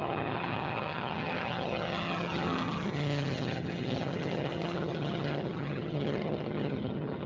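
Aircraft flying past: a steady engine drone made of several tones whose pitch drops sharply about two and a half seconds in as it passes, then holds lower.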